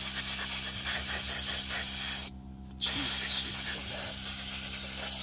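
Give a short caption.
Compressed-air blow gun hissing as it blasts dust out of a dirty electric motor's housing and windings.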